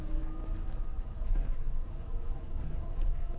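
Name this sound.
bus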